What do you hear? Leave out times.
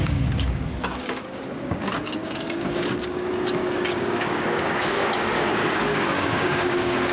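Race car engines running in the pit lane, rising and falling in pitch as they rev and pass.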